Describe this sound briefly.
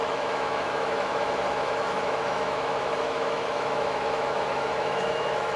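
Kubota 75 hp tractor's diesel engine running steadily at an even pitch, heard from inside the cab.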